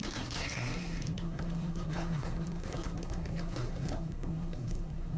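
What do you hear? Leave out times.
Plastic packet crinkling and rustling as it is handled, with scattered small clicks, over a steady low hum.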